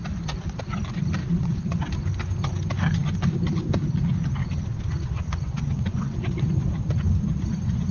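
A horse's hooves striking a gravel ring surface as it trots, a quick run of uneven hoofbeats over a low steady rumble.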